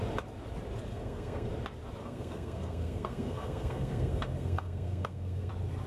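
Metal spatula stirring and scraping flat rice noodles in a large wok of char kway teow, with sizzling and sharp metal clinks against the pan every second or so, over a steady low hum.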